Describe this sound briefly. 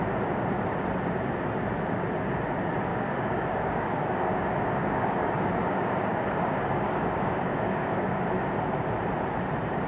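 Hokkaido Shinkansen Hayabusa train running at speed, heard from inside the passenger car.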